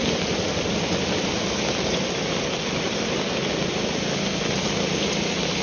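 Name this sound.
rain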